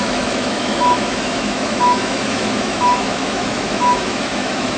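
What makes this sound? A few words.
laser therapy unit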